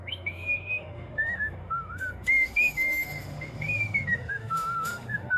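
A tune whistled in clear single notes, stepping up and down with short glides between them, over a steady low hum, with a few sharp clicks around the middle.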